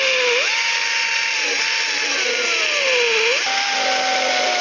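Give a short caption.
Rusty metal hibachi parts being handled.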